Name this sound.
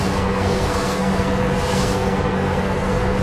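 plastic sheeting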